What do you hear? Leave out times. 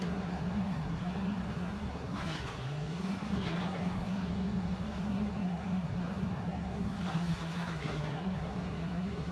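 SANY hydraulic excavator's diesel engine running steadily as its bucket breaks down a brick wall, with a handful of sharp knocks and crashes of brick spread through.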